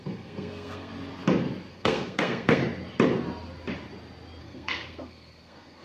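Mallet, with what looks like a rubber head, tapping a large ceramic floor tile down to set it flat and level: a series of sharp, irregular knocks, several in quick succession in the middle.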